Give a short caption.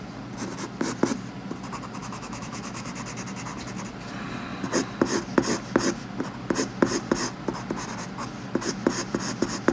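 Pencil scratching on paper in short, repeated strokes as a sketch is darkened in. There are a few strokes early.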